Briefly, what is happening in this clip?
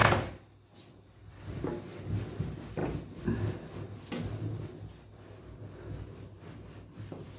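A wet small dog being towel-dried in a bathtub.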